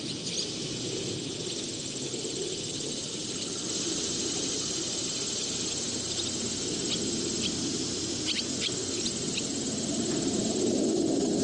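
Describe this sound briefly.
Insects trilling steadily on one high note in a summer field.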